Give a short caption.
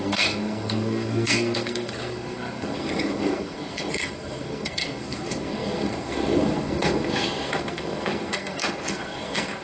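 Irregular sharp plastic clicks and clacks from the parts of an HP LaserJet Pro M278-M283 series printer as they are handled and its toner cartridge tray is worked out of the frame.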